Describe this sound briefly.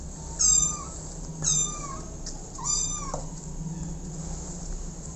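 Young kittens mewing.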